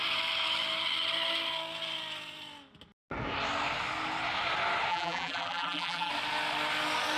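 Drift cars sliding sideways with tyres screeching and engines held at high revs. The sound fades and drops out about three seconds in, then picks up again with another car drifting.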